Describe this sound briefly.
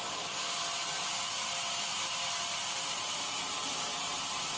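Large sawmill band saw cutting lengthwise through a mahogany log: a steady sawing noise, mostly high, over the hum of the machine.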